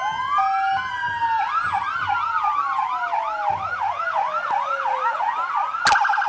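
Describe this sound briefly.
Several police car sirens sounding at once as a procession of squad cars drives past, their rising and falling wails and stepped two-tone patterns overlapping.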